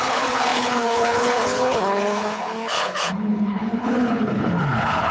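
Rally car engines revving hard as two cars drift in tandem through a hairpin, pitch rising and falling, with tyre squeal. About three and a half seconds in, a single rally car engine takes over, its pitch dropping and then climbing.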